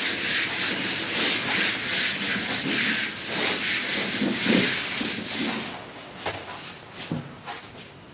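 Whiteboard eraser wiping across a whiteboard in repeated rubbing strokes, stopping about five and a half seconds in; a few faint knocks follow.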